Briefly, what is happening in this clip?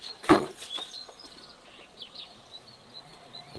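Scattered knocks, scrapes and crumbling as a baked clay shell, reinforced with sticks and wire, is cracked and pulled apart by hand.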